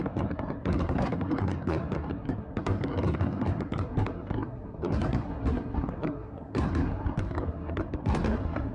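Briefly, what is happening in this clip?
Fireworks barrage.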